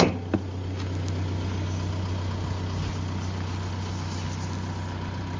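A sharp metallic clunk from the box truck's rear cargo door latch about a quarter second in, then a smaller knock just after. Under both, an Isuzu Elf truck engine idles with a steady low hum.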